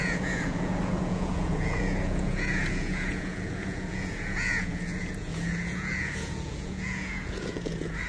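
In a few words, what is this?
crow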